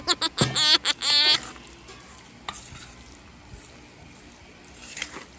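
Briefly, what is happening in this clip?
Metal spoon stirring and scraping raw ground-pork filling in a stainless steel bowl, over the steady sizzle of a frying pan in the background.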